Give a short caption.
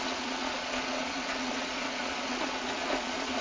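Electric drive motors and gearboxes of a 1/6 scale Armortek M26 Pershing RC tank running its freshly fitted tracks, a steady mechanical hum.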